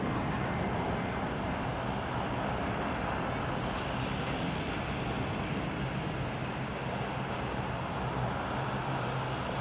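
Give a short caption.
Dash 8 turboprop taxiing with both engines running: a steady low propeller hum over a wide rush of turbine and propeller noise.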